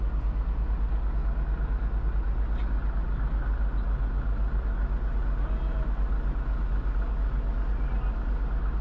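Swather engine running steadily, heard from inside the cab, with a strong low throb and no change in speed.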